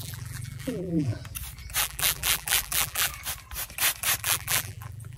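Hand-pump spray bottle squirted again and again at a rough amethyst crystal to wash soil off it: a quick run of short hissing bursts, about four a second, starting about one and a half seconds in.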